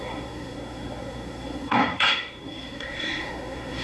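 Two sharp clacks, a fraction of a second apart about halfway through, as a plastic measuring spoon is put down on a granite countertop. Otherwise faint room tone.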